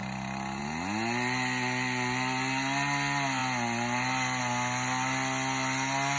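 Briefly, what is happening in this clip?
Chainsaw running at high speed while cutting through a felled tree trunk, its pitch wavering with the load.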